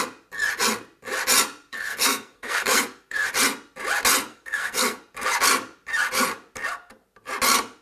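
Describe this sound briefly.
Steel saw file rasping across the teeth of a handsaw, sharpening them.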